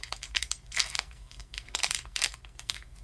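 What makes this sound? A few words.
plastic wrapper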